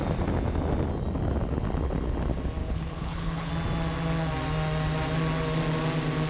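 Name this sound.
drone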